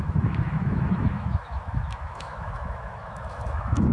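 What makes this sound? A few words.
wind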